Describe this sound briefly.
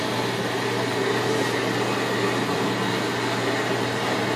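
Steady low mechanical hum with an even hiss, unchanging throughout: indoor room tone from a running appliance.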